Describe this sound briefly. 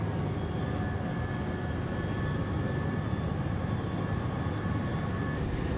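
Military helicopter heard from inside the cabin: a steady high turbine whine over a low engine and rotor drone.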